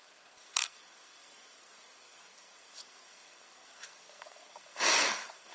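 Small parts being handled on an aluminium heatsink: a sharp click about a second in, a few light ticks, then two short scraping rustles close together near the end, the first longer and louder.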